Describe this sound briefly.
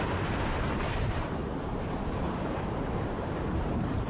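Ocean waves breaking and washing over the rocks of a jetty.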